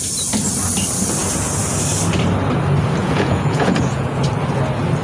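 Inside a PAZ-32054 bus: a sudden hiss of released compressed air for about two seconds, over the steady low hum of the bus's engine, with a few light knocks after it.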